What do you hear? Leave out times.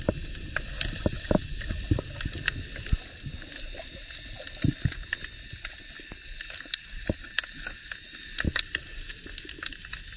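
Underwater water sound from a night dive.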